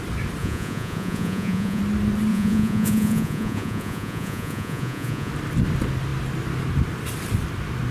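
Brief rustles of an Indian peacock's train feathers, twice, as it folds and lowers its display fan. They sit over a faint outdoor background with a low hum that rises slightly in pitch for a couple of seconds.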